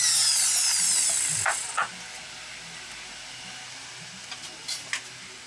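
Small electric drill with a fine bit spinning down after drilling a coconut shell, its whine falling in pitch and fading over about two seconds. Then two sharp knocks and a few lighter clicks as the carved coconut shells are handled.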